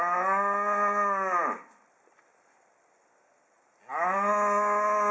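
A cow mooing twice: two long, full moos about two seconds apart, each rising in pitch as it starts and dropping off at the end.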